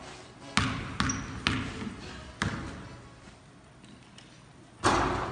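A basketball bounced three times on a hardwood gym floor, about a second apart, each bounce echoing in the hall; near the end comes a louder clatter as the shot comes down at the hoop.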